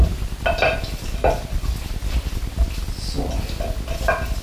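Hands kneading raw chicken legs coated in oil and spices in a glass bowl: soft, intermittent wet handling sounds.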